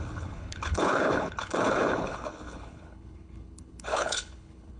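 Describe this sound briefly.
M41A Pulse Rifle sound font played from a Plecterlabs BlasterCore 4 prop sound board. It gives several separate effects, each swelling and fading, with short quiet gaps between them.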